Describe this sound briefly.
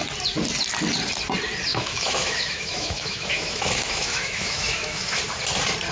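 A wooden spatula stirring and scraping wet rice-flour dough in a metal bowl.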